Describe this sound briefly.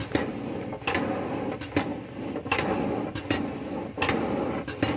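Charcoal forge fire blown by an air blower while a billhook blade heats in it: a steady whir with frequent irregular crackling pops from the burning charcoal.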